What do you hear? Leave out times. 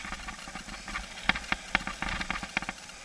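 Mountain bike ridden over rough dirt singletrack, heard through its bike-mounted camera: the camera rattles and clicks constantly in its mount, over a steady rush of noise, with a few louder knocks from bumps.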